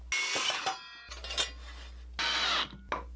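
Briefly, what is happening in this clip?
A quick series of separate workshop sounds: metal brackets and screws tipped out of a cardboard box onto a mat, a Ridgid circular saw cutting through a 2x4 with its motor winding down briefly after, and a cordless drill driving screws through steel brackets into wood.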